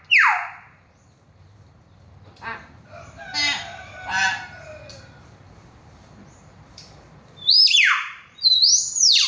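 Hill myna calling. It opens with two loud falling whistles about a second apart, gives a burst of harsher, chattering calls around three to four seconds in, and near the end breaks into a run of loud whistles that rise and fall.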